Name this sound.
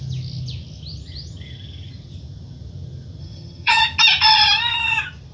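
rooster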